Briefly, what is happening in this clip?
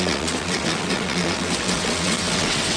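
Ready-mix concrete truck discharging into a concrete pump's hopper: diesel engines running steadily under a gritty wash of wet concrete sliding down the chute.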